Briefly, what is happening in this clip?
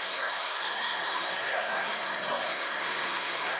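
Handheld electric grinder cutting into steel, its motor whine sagging and rising in pitch as it is pressed into the work.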